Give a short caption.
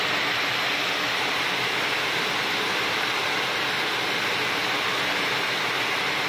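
Walnut peeling machine running, fresh walnuts tumbling and scraping in its water-fed drum.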